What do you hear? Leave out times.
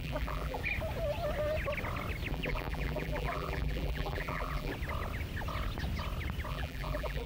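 Flock of free-range chickens clucking and calling faintly as they forage, many short calls overlapping, with a few sharp knocks scattered through.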